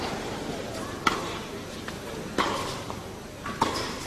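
Tennis ball struck by rackets in a baseline rally: three sharp hits about 1.3 seconds apart, over quiet hall ambience.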